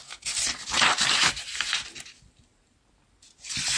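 Paper notebook pages being turned and rustling under a hand for about two seconds, with a few sharper flicks. After a short silence the pages rustle again near the end.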